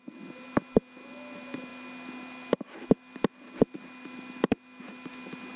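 Computer mouse clicking about nine times at irregular spacing over a steady electrical hum.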